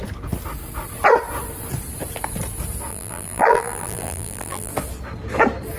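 Giant Schnauzer puppy barking: three single barks about two seconds apart, the last one quieter.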